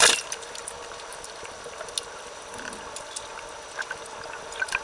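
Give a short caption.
Speargun firing underwater at a mullet.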